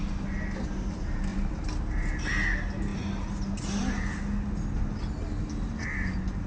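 Crows cawing: several short caws a second or two apart, over a steady low hum.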